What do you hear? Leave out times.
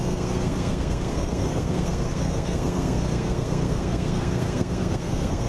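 Motorcycle engine running steadily while riding at speed, with wind rushing over the microphone. The wind noise eases briefly a few times.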